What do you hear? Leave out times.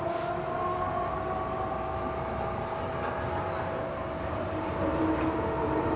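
MTR M-Train electric multiple unit heard from inside the car: the traction motors whine, rising slowly in pitch as the train picks up speed, over a steady tone and a low running rumble that grows gradually louder.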